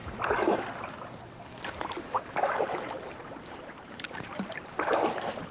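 Kayak paddle strokes in river water: three separate swishing splashes about two and a half seconds apart.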